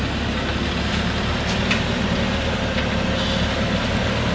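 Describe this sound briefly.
Thaco Forland FC950 4WD truck's diesel engine running as the truck crawls along a rutted dirt track, its pitch rising and falling with the throttle.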